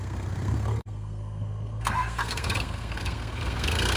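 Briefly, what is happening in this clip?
Diesel engines of a JCB 3DX backhoe loader and tractors running, the engine note stepping up and down as the machines work.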